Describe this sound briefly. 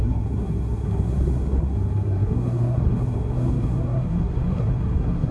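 Steady low drone of a Dodge Ram 3500's Cummins turbodiesel inline-six, heard from inside the cab as the truck drives slowly.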